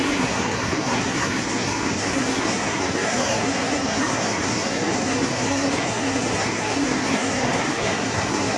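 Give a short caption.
Railway station platform noise: a standing train's steady low hum over the general din of the station, with voices in the background.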